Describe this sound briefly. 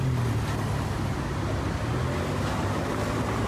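A vehicle engine passing close by over steady traffic noise.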